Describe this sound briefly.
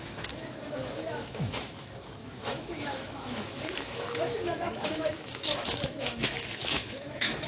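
Leaves and twigs in an ackee tree rustling and crackling as pods are picked among the branches.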